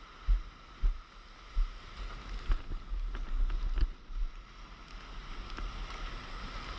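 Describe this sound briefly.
Surf and churning water washing around a stand-up paddleboard.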